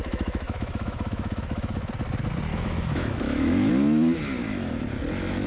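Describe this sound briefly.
Four-stroke 450 dirt bike engine heard from the rider's seat, pulling away and running along.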